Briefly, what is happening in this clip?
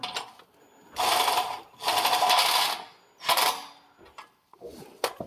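A cordless Ryobi impact driver hammering in several short bursts as it runs the rock slider's mounting bolts into the frame, with small metal clicks and clinks of bolts and sockets being handled between the bursts.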